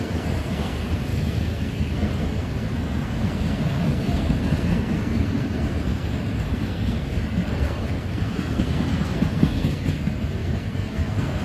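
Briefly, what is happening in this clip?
Freight train of auto-rack cars passing at speed close by: a steady, loud rumble of steel wheels on the rails.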